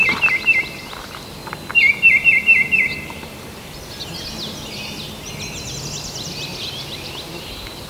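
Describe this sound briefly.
Baltimore oriole calling.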